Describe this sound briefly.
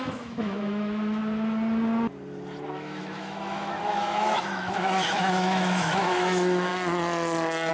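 Competition cars' engines at high revs, one car after another: each engine note climbs in pitch and drops back sharply at gear changes, over and over.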